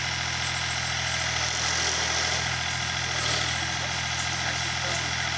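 A utility boom truck's engine idling steadily.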